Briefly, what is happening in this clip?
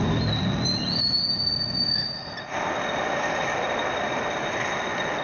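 Metal lathe running while turning a white plastic bushing.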